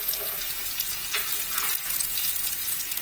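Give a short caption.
Butter sizzling and frying on a hot flat griddle under a paratha, a steady hiss broken by occasional short taps and scrapes.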